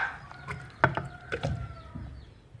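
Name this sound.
blender jar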